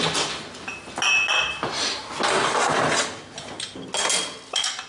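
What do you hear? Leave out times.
Glasses, bottles and dishes clinking and clattering as they are handled: an irregular string of knocks and scrapes, some with a short ringing tone.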